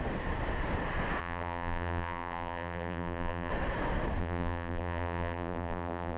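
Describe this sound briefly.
Steady wind rush buffeting the microphone, with tyre and road noise, as an electric scooter rides along a street.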